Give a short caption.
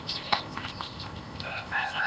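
Newly hatched chicken chicks peeping constantly in short high chirps, while a hen clucks now and then, with soft low knocks of beaks pecking at the feed plate.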